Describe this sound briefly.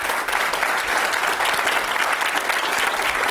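Audience applause in a meeting hall: many people clapping steadily, with no break.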